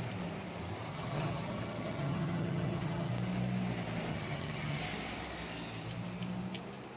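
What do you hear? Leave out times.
Crickets giving one continuous, steady high-pitched trill, over a low steady hum.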